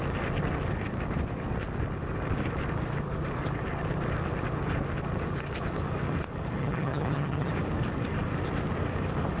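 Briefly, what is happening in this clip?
Motorbike riding steadily through heavy rain: a loud, even rumble of the engine and wind on the microphone, with tyres running through water on the flooded road and many small taps of raindrops hitting the camera.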